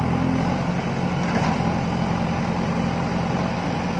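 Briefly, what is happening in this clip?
JCB backhoe loader's diesel engine running steadily as the machine works on the slope, its note shifting a few times, with a few faint knocks.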